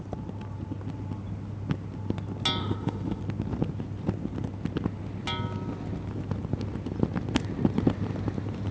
Cerro Sombrero, Primavera, Magallanes y la Antártica Chilena, Chile - storm log - cerro sombrero flagpole
flagpole - wind SW 24 km/h, ZOOM F1, XYH-6 cap
Cerro Sombrero was founded in 1958 as a residential and services centre for the national Petroleum Company (ENAP) in Tierra del Fuego.
Región de Magallanes y de la Antártica Chilena, Chile